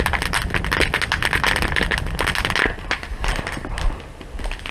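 Wood campfire crackling with many sharp pops, thinning to a few quieter pops about three seconds in.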